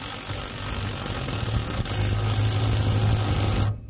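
Ryobi cordless impact wrench with a 21 mm socket running down the tie rod end nut on a Ford F-150 steering knuckle. It hammers steadily for about four seconds, then stops abruptly.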